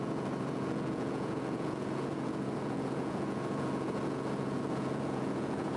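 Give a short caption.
Robinson R44 helicopter heard from inside the cabin: the steady drone of its main rotor and six-cylinder Lycoming piston engine running, an even hum with several constant tones and no change in level.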